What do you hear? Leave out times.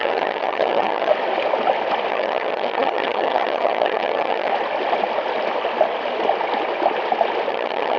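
Small stream rushing and splashing over a low rock step, a steady babble with scattered louder splashes.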